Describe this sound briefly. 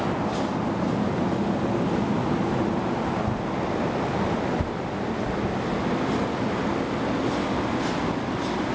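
2005 Suzuki GSX-R600's inline-four engine running steadily on the stand, a loud, even exhaust note with faint ticks above it now and then.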